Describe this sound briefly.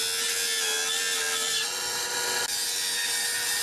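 Hitachi jointer-planer running, its cutterhead shaving timber fed across it.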